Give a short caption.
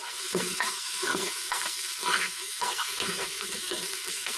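Chopped onion, green chillies and curry leaves sizzling in hot oil in an electric pressure cooker's pot.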